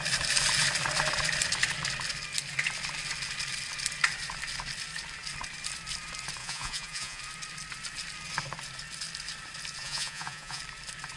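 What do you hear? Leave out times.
Electric mountain bike riding a trail, with tyre noise and scattered knocks and clicks from the bike over rough ground.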